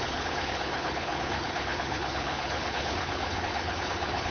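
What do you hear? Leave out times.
Front-loader tractor's engine running steadily while its forks turn a large birch log on the sawmill bed.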